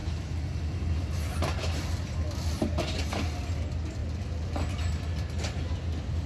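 Passenger train coaches rolling past as the train departs: a steady low rumble with occasional clacks from the wheels.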